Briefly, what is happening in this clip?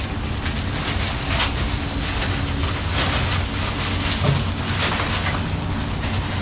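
Olive-oil spread sizzling in a hot frying pan, a steady crackling hiss.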